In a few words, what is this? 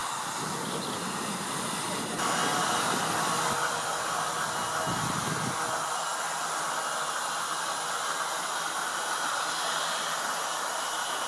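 steam locomotive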